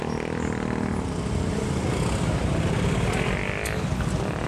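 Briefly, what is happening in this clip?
Street traffic heard while riding a bicycle among it: motorcycle and car engines passing close by, over a steady low rumble of wind on the microphone.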